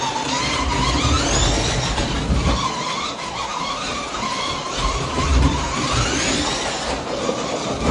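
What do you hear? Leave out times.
Scalextric slot car lapping the track, its small electric motor whining up in pitch on the straights and dropping back for the corners, with the guide and tyres rumbling in the slot.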